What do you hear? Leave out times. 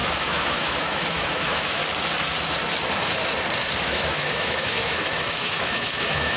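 A John Deere tractor and the harvester it pulls run steadily, engine and machinery together.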